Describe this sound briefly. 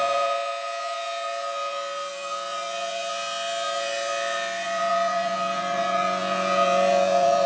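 Federal Signal Thunderbolt 1000T supercharged rotating outdoor warning siren sounding its steady alert tone during a test.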